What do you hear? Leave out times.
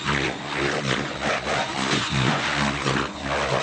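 Align T-Rex 700X electric RC helicopter in flight: its rotors and motor run loud and steady, the sound surging and dipping as it manoeuvres.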